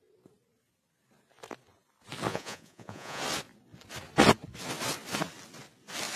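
Handling noise: a phone rubbing and scraping against clothing and bedding as it is moved about, in several rustling bursts with one sharper knock about halfway through.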